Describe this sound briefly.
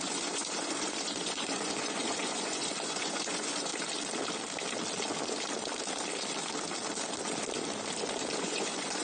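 Rainwater dripping fast and hard: a dense, steady patter of many small drops, with fine ticks of individual drops throughout.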